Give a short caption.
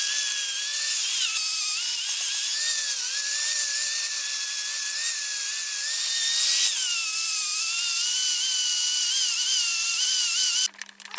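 Electric angle grinder whining as it grinds rusty steel vise parts, its pitch sagging and recovering as the disc bites into the metal.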